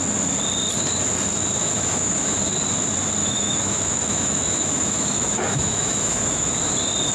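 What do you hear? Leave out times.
Crickets trilling: one steady high continuous trill.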